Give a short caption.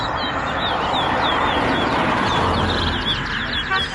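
Caged towa-towa finches singing quick chirps and whistles, over a low murmur of voices.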